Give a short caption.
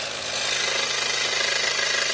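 DeWalt scroll saw running and cutting wood with a fine Olson Mach Speed No. 3 blade, a steady motor hum under the rasp of the reciprocating blade.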